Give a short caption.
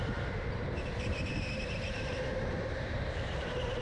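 Electric go-kart's motor whining under way, its pitch rising and falling with speed through the corners, over a steady low rumble.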